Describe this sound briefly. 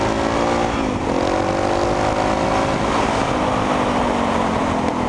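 Dirt bike engine heard from the rider's helmet.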